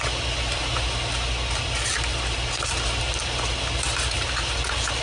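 A small cardboard medication box being handled and turned over, giving a few scattered light clicks, over a steady low hum.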